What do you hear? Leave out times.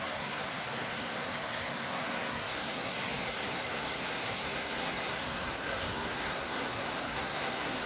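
Heavy rain falling steadily, with runoff streaming off the roof onto wet paving.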